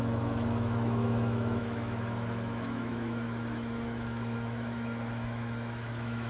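A steady mechanical hum at a fixed low pitch, a little quieter from about one and a half seconds in.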